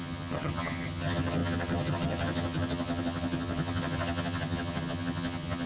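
Computer keyboard keys tapped in quick succession while a line of text is deleted. A fast run of clicks starts about a second in and thins to scattered taps over the last couple of seconds.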